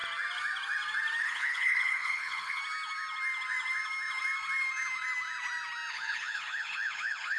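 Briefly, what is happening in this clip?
Fire engine sirens sounding together.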